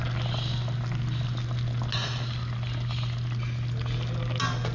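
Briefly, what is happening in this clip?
Tilapia simmering and sizzling in vinegar and oil in a pan, over a steady low hum.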